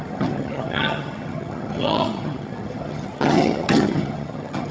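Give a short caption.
A padel rally: a padel ball struck back and forth by rackets and bouncing on the court, sharp hits at irregular intervals.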